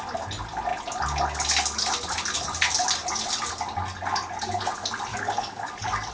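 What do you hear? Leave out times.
Water splashing and pouring in a plastic bucket as a fishing rod is rinsed in fresh water with a dipper.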